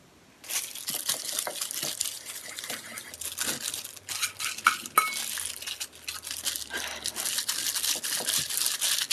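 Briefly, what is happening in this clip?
Hands squishing and mixing ground beef with a soy-sauce marinade in a glass dish: an irregular, wet, crackling sound.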